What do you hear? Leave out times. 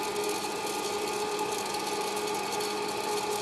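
Electric hot-air popcorn maker running: its fan motor gives a steady hum while the hot air tumbles the unpopped kernels, which rattle in the chamber. The machine is still heating up, and no kernels have popped yet.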